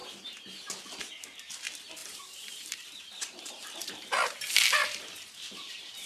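Ornamental chickens clucking, with a short louder flurry of sound about halfway through.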